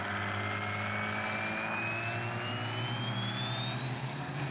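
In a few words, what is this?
boat engine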